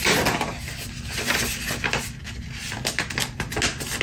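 A sharp tap about a quarter second in as a torn paper slip is set down in a cardboard shoebox, followed by a few faint clicks of the paper and hand against the cardboard.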